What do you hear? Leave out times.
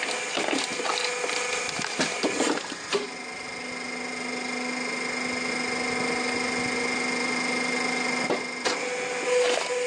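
Firewood processing machine running with a steady hum, with three spells of sharp cracking and knocking as wood is split and pieces fall.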